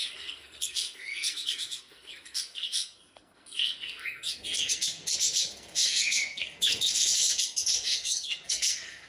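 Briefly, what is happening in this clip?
A flock of budgerigars chattering and warbling, with many short overlapping chirps.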